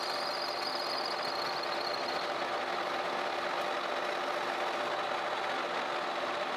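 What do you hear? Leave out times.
Metal lathe running with a steady gear hum while a turning tool cuts a small steel workpiece: a hiss and a high thin cutting tone that rises slightly.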